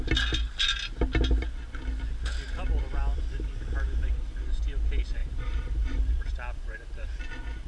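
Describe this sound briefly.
Wind buffeting the microphone with a steady low rumble, over crinkling of plastic sheeting and handling of the rubber-filled drum.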